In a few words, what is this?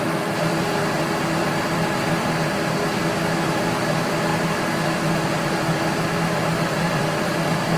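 helicopter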